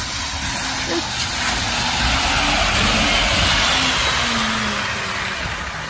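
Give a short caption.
Alexander Dennis Enviro200 MMC single-deck bus passing by on a wet road.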